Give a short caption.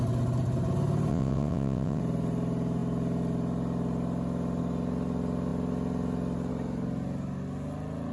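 Loud drag car engine running throughout.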